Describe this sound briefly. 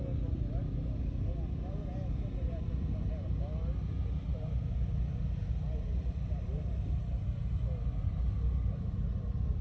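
Background chatter of several people talking at a distance, over a steady low rumble.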